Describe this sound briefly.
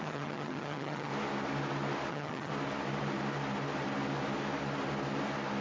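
Electric fan running steadily: an even rush of moving air over a low, constant motor hum.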